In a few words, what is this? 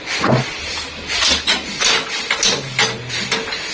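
sawmill carriage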